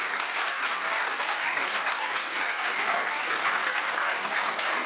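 A roomful of guests applauding steadily, many hands clapping at once.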